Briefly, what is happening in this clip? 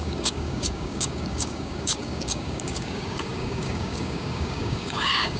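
Wood fire crackling.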